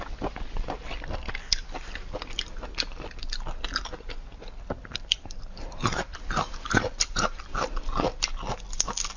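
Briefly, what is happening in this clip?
Close-miked eating: crunching and wet chewing, with the crackle of large red prawn shells being pulled apart by hand.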